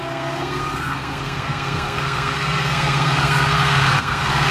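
WDG-4 (EMD GT46MAC) diesel locomotive running with a steady low engine drone that grows steadily louder as the train approaches.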